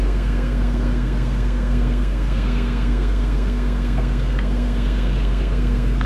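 Steady low electrical hum over faint room noise, with a few faint soft swishes from a makeup brush stroking across the cheek. A brief, sharper sound comes near the end.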